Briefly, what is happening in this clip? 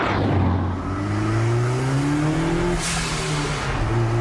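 Hillman Imp's rear-mounted 1.9-litre Volvo 16-valve turbocharged four-cylinder driven hard, heard from inside the cabin.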